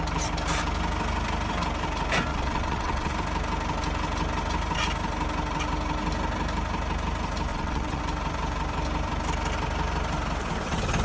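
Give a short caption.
Ford 6610 tractor's four-cylinder diesel engine idling steadily.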